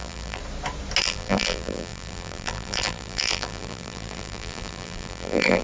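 Light metallic clicks and taps from a lathe dog and steel shaft being handled against a lathe chuck. There are a few irregular clicks in the first half and a single louder clack about five seconds in.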